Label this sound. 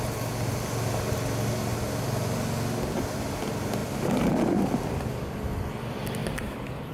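traffic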